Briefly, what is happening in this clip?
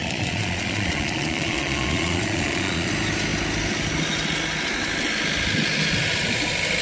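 Diesel engines of heavy construction machinery and trucks running steadily.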